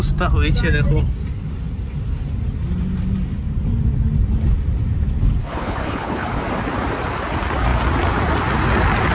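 Car driving on a road, heard from inside: a steady low engine and tyre rumble, joined about five and a half seconds in by a sudden louder rushing hiss of wind and road noise.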